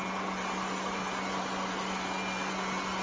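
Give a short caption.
Robot vacuum cleaner running.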